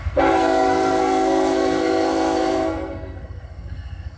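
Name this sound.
train horn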